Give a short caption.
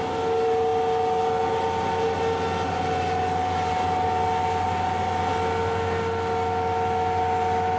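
Beaver sawdust-making machine running steadily, its stationary electric motor driving the rotor: a constant whine over an even mechanical rumble as it grinds wood and blows sawdust out of its discharge chute.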